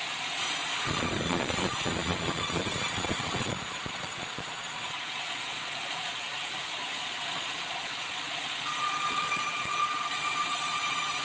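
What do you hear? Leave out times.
Sawmill band saw running steadily, its noise swelling several times as the blade cuts through red meranti timber being sawn into boards.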